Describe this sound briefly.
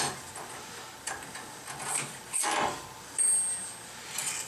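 Hand tools and metal parts being handled at a truck's front wheel hub.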